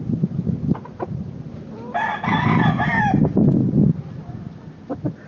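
A gamefowl rooster crows once, about one and a half seconds in, for just over a second. A sharp knock follows just after the crow and is the loudest sound, among scattered low scuffs and thumps.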